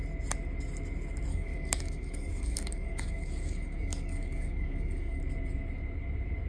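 Scattered light clicks and rustles of hands working black cord through a small cardboard jewelry card, the sharpest click about one and a half seconds in, over a steady low hum and a faint high whine.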